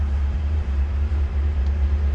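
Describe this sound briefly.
Engine idling with a steady deep rumble, heard from inside a vehicle's cab.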